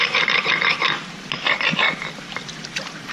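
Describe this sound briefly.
A flat stone being ground back and forth against a larger rock in rapid, even strokes.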